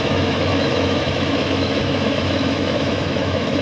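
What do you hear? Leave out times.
Small rice combine harvester running steadily in the field, its engine and harvesting machinery giving a continuous, even mechanical drone.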